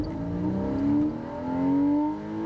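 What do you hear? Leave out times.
Porsche 986 Boxster's 2.7-litre flat-six accelerating, heard from inside the cabin.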